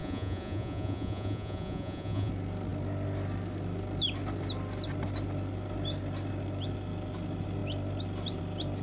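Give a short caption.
Newly hatched chicks peeping.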